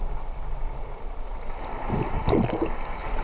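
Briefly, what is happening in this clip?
Underwater water noise picked up through a camera housing: gurgling and rushing with scattered sharp clicks and knocks and a low hum.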